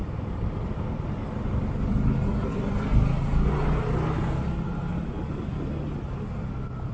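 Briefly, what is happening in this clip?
Road and traffic noise on a moving motorcycle: a steady rush of wind and engine hum.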